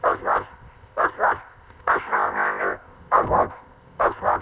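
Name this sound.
dog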